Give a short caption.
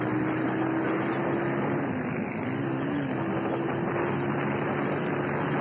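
Motorcycle engine running at road speed under wind and road noise.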